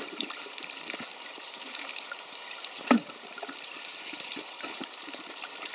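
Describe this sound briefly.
Underwater ambience picked up by a camera held under the sea.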